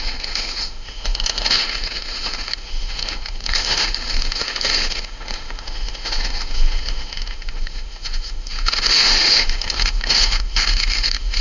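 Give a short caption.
Paper release liner crinkling and rustling as it is peeled back and handled on a roll of Grace Ice & Water Shield self-adhering roofing membrane, in several swells of crackly rustling.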